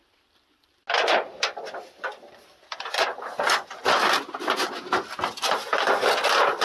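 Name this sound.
stovepipe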